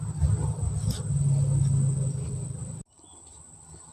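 Insects droning steadily at a high pitch in rural outdoor surroundings, over a low rumble. The rumble stops abruptly about three seconds in, and the insect drone carries on more quietly.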